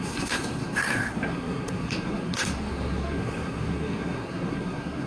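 Hands handling and turning a cake of yarn close to the microphone: a few soft rustles and clicks in the first three seconds, then only a faint low hum of the room.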